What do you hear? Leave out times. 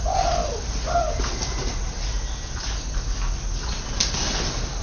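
Spotted dove cooing.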